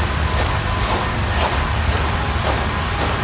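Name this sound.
footsteps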